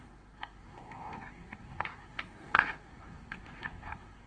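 Light rustling of multimeter test leads being handled, with scattered small clicks and one sharper click just under three seconds in as the probes' banana plugs are pushed into the meter's jacks.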